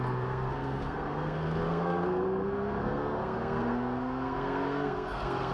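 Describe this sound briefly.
A car's engine, heard from inside the cabin, driven hard on a coned autocross course.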